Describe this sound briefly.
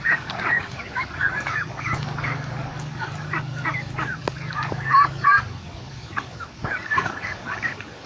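A flock of white domestic ducks calling continuously, many overlapping calls at once, with a couple of louder calls close by late on.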